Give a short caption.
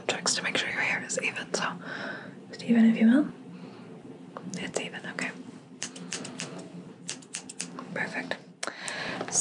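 Close-miked whispering and soft mouth sounds, with scattered sharp clicks and snips from haircutting tools worked right by the microphone as the cut is checked for evenness.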